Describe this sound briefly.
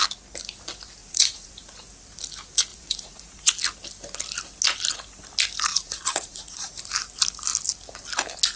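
Close-up chewing and crunching of fish-sauce-fried frog eaten with fresh lettuce leaves: quiet, irregular crisp crunches with a few louder bites.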